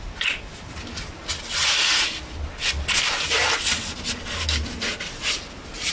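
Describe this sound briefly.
Handling sounds of a Metabo WEV 11-125 Quick angle grinder, switched off, as a diamond cutting disc and its guard are fitted: gloved hands rubbing, and short scrapes and clicks of plastic and metal parts.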